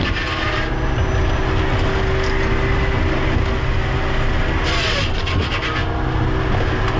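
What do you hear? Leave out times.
Bells 4000 firewood processor running under load, heard from inside its cab: a steady engine and hydraulic drone.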